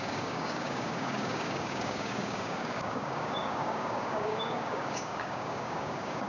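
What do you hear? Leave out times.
Steady street traffic noise: motor scooters and cars passing in a busy street, with a few faint short clicks.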